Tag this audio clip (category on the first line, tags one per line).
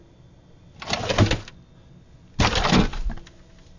Sound effects > Objects / House appliances
drawer
dresser
open